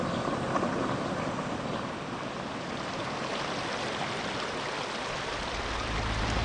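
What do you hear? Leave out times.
Road noise from a vehicle driving along a gravel dirt road: a steady run of engine and tyre noise with fine crackling from the gravel.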